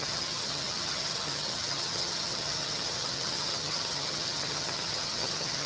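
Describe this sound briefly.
Bogatha waterfall in flood: a steady, heavy rush of water falling and floodwater pouring across the pool below.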